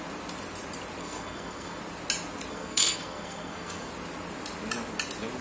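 Spoon clinking and scraping against a ceramic bowl during eating: a few sharp clinks, the loudest about two and two and a half seconds in, over a steady low hum.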